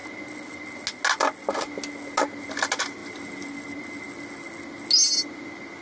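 Small hard objects, such as makeup containers being handled, clicking and clattering in several quick knocks over about two seconds, then one short high-pitched squeak about five seconds in.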